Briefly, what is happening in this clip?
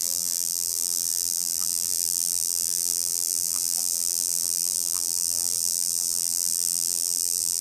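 Steady high-pitched chorus of summer insects, unbroken and even throughout, with a few faint clicks beneath it.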